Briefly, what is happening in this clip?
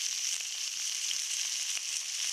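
Washed, chopped onion stalks and diced potato hitting hot oil in a karai with browned onions: a loud frying sizzle that starts suddenly and stays steady, with scattered small crackles.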